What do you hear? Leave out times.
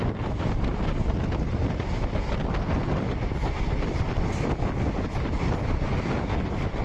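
Indian Railways passenger coach running at speed, heard from an open door or window: a steady rumble of wheels on the track, with wind buffeting the microphone.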